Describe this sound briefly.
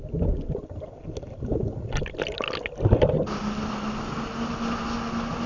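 Muffled sloshing, gurgling and knocks heard from under the water while seaweed is cleared from a jet ski.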